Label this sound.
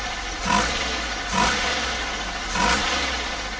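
rotary engine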